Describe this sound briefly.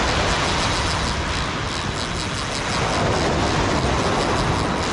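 Waves breaking and washing up a pebble beach, with wind on the microphone.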